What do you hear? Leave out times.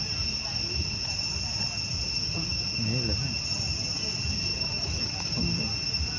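Steady, high-pitched insect chorus: one unbroken shrill tone with a fainter overtone above it.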